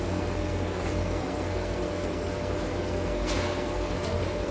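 Steady mechanical hum with a constant thin tone over a low drone, and one brief noise about three and a half seconds in.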